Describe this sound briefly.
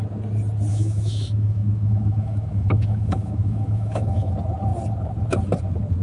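Car running on the road, heard from inside the cabin.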